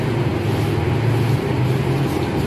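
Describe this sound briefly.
Steady low mechanical hum under a broad background noise, with no clear events, growing slightly louder over the stretch.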